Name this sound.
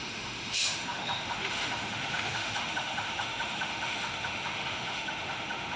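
truck engine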